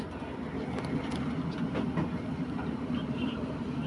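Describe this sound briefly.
Inside a JR Hokkaido H100-series diesel railcar under way: the engine's steady drone under the clickety-clack of wheels over rail joints.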